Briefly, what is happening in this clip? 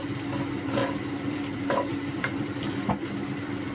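Rice being stir-fried in a nonstick wok: a spatula scraping and knocking against the pan.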